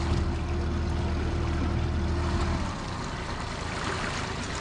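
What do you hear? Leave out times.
Four-stroke outboard motor running with the boat under way, over a steady wash of water and wind.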